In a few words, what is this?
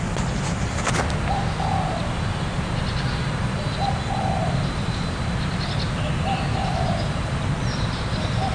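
dove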